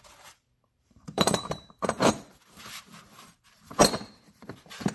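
Cast-iron pipe flanges, slick with linseed oil, being brushed with a toothbrush and shifted against one another: a run of short scrapes and clicks, with one sharp metal clink about three and a half seconds in.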